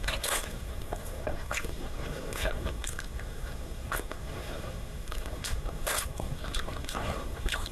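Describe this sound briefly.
Close-miked eating by hand: steady chewing and mouth sounds with many short, sharp crunches and smacks scattered throughout.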